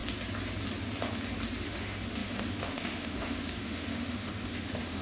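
Sliced potatoes and drumstick pieces frying in mustard oil in a steel karai: a steady sizzle with scattered small crackles.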